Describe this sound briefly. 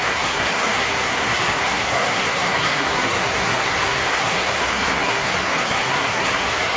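Heavy downpour heard from inside a workshop: a steady, loud hiss.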